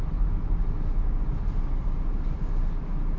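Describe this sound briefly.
Hyundai Tucson driving slowly on a rough dirt road, heard from inside the cabin: a steady low rumble of the tyres and running gear on the unpaved surface, mixed with engine hum.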